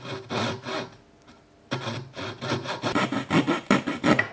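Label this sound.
coping saw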